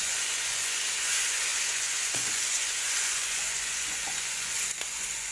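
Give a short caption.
Kangkong (water spinach) and cubed squash sizzling in a stainless steel skillet as they are tossed with a slotted spatula.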